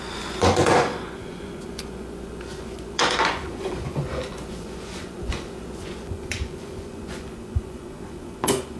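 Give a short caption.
Household handling sounds as a framed whiteboard is picked up off a wooden table and hung on a wall.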